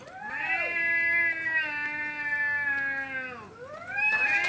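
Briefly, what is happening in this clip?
Stray cats caterwauling at each other in a fight standoff: long, drawn-out yowls that waver up and down in pitch, one after another.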